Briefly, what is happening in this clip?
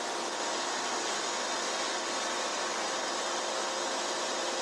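Steady whooshing hum of a running fan, with a couple of faint clicks from pliers working wires at a plastic electrical box.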